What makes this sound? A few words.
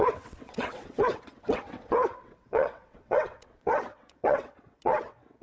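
dog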